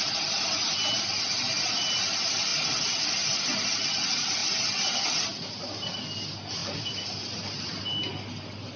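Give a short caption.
Automatic drum coil soldering machine and its vibratory bowl feeder running steadily.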